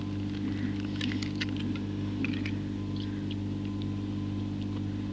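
Eggs being cracked and separated by hand over a copper bowl: scattered faint light clicks and taps of eggshell, over a steady low hum.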